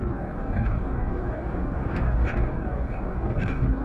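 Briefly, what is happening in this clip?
Steady road and engine noise of a car being driven, heard from inside the cabin.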